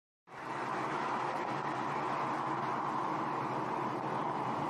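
Steady road and wind noise inside a car moving at speed on a highway, starting after about half a second of silence, with a couple of faint clicks.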